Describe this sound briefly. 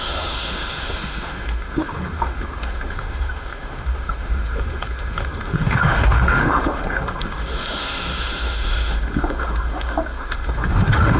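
Scuba diver breathing through a regulator underwater.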